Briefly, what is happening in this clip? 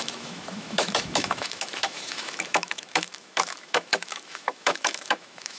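Dry, weathered dead branches being snapped and broken off by hand: a long run of sharp cracks and splintering wood, many snaps in quick succession.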